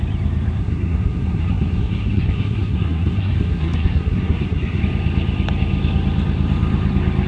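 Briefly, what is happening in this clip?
Two GE diesel freight locomotives, an ES44AC and an ES45AH, hauling a train, their engines a steady low drone that grows louder as they approach.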